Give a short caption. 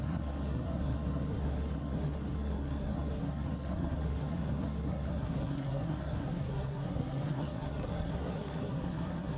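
Rans S-6S Coyote II light aircraft's engine and propeller droning steadily in cruise flight, heard inside the cockpit.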